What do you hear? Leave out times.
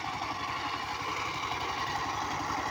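Two-wheel power tiller's 20-horsepower engine running steadily while tilling soil.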